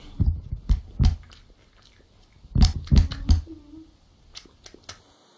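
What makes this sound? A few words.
thumps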